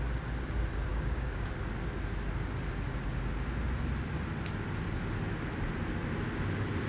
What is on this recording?
Soundscapes > Urban
urban roadside ambience
Outdoor field recording of passing cars with natural ambience, featuring subtle sounds of birds chirping, a couple on a stroll and a bicycle in the background. Recorded on Zoon H4n Pro (stock mics) Main sounds captured at minute: #0:30 car #1:00 couple on a stroll folowing by a car #2:00 car #2:45 car #3:40 bicycle #5:20 bus followed by a car #7:33 car
ambience, background, bicycle, cars, city, couple, environmental, everyday, field, footsteps, life, natural, noise, outdoor, passing, recording, sounds, soundscape, street, traffic, urban, walking